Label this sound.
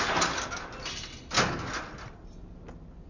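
mechanism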